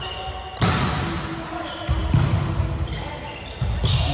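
Volleyball being struck and bouncing during a rally on a wooden gym floor: several sharp smacks, just under a second in, around two seconds in and near the end, each ringing on in the hall's echo. Players' voices call out between them.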